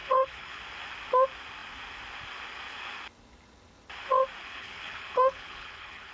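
Radio static hiss with short beeps, like a space-mission radio transmission. Two beeps come about a second apart, then the hiss cuts out briefly, then two more beeps come about a second apart.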